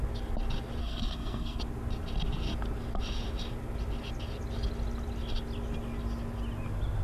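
Backyard ambience: small birds chirping in quick runs over a low steady rumble, with two sharp clicks, one under half a second in and one a little over two and a half seconds in.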